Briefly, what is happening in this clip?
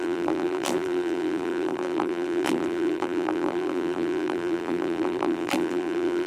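Flush cutters snipping the trimmed leads of freshly soldered capacitors on a circuit board: about five sharp, irregularly spaced clicks, over a steady low hum.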